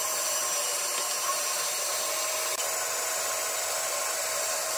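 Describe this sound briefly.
Bandsaw running and cutting through a round end-grain block tabletop, a steady whine over a hiss.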